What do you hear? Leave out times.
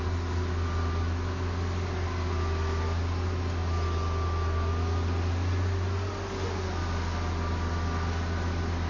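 Heavy diesel farm machinery running steadily with a deep drone.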